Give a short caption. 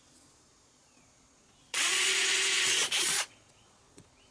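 Cordless drill boring a cleat-mounting hole through a fiberglass boat gunwale in short runs.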